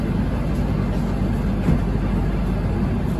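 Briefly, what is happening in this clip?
A steady low background hum, like running machinery.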